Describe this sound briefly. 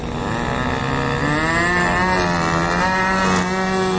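RC Mustang model plane's OS engine and propeller.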